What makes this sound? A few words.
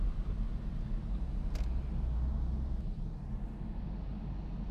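car engine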